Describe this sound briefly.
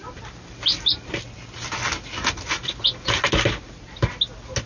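Baby chicks pecking and scratching in pine shavings and feed: a busy scatter of quick clicks and rustles, with occasional short high peeps.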